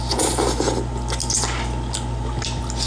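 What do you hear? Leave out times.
Eating noodle soup: slurping udon noodles and chewing.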